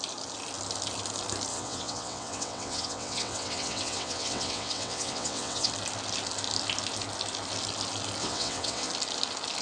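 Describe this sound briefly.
Vermicelli-coated potato cutlets deep-frying in hot oil in a kadai.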